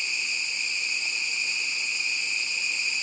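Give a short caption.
A steady, unbroken high-pitched drone of forest insects.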